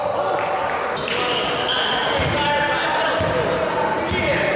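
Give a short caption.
A basketball dribbling on a hardwood gym floor, with repeated short bounces under shouting players' and spectators' voices that echo in a large gym.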